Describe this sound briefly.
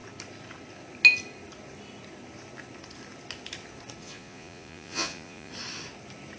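Eating sounds as chicken-feet adobo is nibbled and sucked off the bone by hand: small mouth clicks and smacks.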